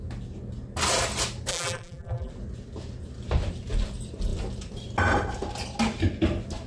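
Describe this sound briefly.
Cookware being handled at an open oven: a glass baking dish and a ceramic dish set down and shifted.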